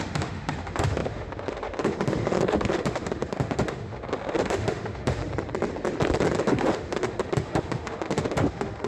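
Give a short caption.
Aerial fireworks display: a dense, continuous barrage of shell bursts and crackling.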